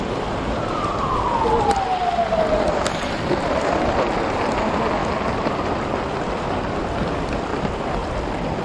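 Steady rain falling, with an emergency-vehicle siren wailing slowly up and down over it.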